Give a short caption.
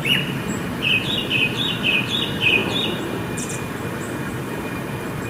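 Male Japanese thrush singing.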